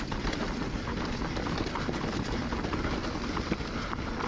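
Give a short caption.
Specialized Stumpjumper Evo Alloy mountain bike ridden fast down dirt singletrack: a steady rush of tyres on the trail, with constant clattering and rattling from the bike over the rough ground.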